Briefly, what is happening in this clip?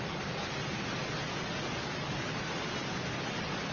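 Muddy floodwater rushing through rapids, a loud, steady, unbroken wash of water noise.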